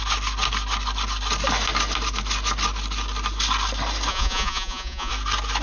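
Small brush scrubbing the slotted plastic grille of a 1960s HMV Sprite transistor radio's case with cleaning solution, in rapid back-and-forth scratchy strokes.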